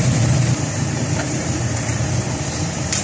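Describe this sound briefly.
A motor vehicle engine idling steadily in the background, with a few light clicks.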